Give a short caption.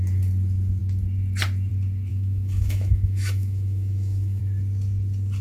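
Sparse light clicks and rustles as a bundle of thin wire and twigs is handled, over a steady low hum.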